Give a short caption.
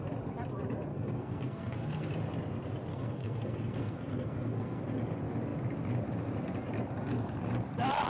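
A steady low motor rumble runs throughout.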